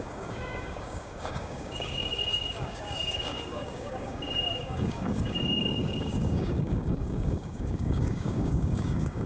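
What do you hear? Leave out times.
City street sound.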